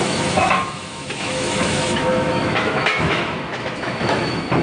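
Forge-shop machinery noise: a steady hum and hiss with a few scattered metal clanks.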